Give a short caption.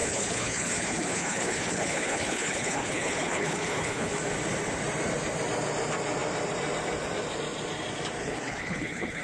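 Başak 2110S tractor running under load while it drives a Toscano 3500 vertical-tine power harrow through the soil. The tractor's steady engine drone sits under the dense rattling clatter of the harrow's spinning tines and packer roller.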